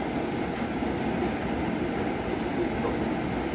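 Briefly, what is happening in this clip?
Thunderstorm rain falling steadily in a dense, rumbling wash with scattered sharp drop ticks.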